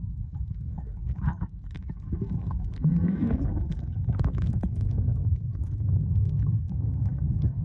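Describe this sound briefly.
Muffled underwater sound of water moving past a camera on a shallow coral reef.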